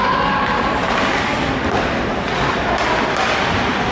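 Ice hockey play in a rink: several sharp clacks of sticks and puck over a steady hiss of skates and arena noise, the clearest about two seconds in and two close together after about three seconds.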